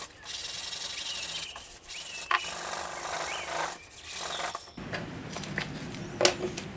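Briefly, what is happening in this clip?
Sandpaper on a hand sanding block rubbed back and forth over walnut veneer, in several runs of strokes with short pauses between.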